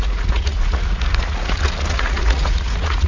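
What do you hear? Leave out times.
Footsteps crunching on a crushed-stone trail, with wind rumbling on the microphone.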